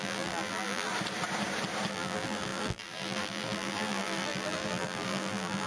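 Steady arena din at an ice hockey game: crowd noise and play in the rink. About three seconds in, an abrupt cut makes the sound drop out for an instant and then resume.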